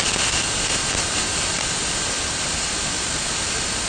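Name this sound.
static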